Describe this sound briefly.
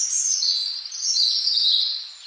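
Small birds chirping and trilling in quick high phrases, in three stretches with short lulls between them.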